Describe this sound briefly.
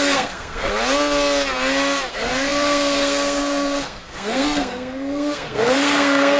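Mountain snowmobile engine revving up and down over and over, held high in stretches, as the sled claws its way up a steep slope in deep powder.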